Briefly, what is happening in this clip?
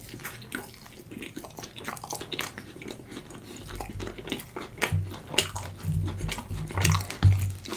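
Close-miked wet chewing and mouth sounds from eating stretchy cheese: an irregular run of sticky clicks and smacks.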